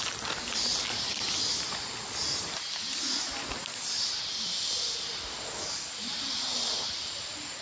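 Forest insects buzzing in a high, hissing chorus that swells and fades every second or two. Footsteps crunch on leaf litter at first, and two sharp clicks come about midway and near the end.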